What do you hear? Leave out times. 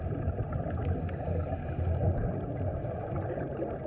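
Scuba diver breathing through a regulator underwater.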